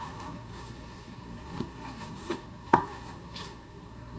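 Kitchen knife slicing raw beef liver on a plastic cutting board, with a few knocks of the blade against the board, the sharpest about three seconds in.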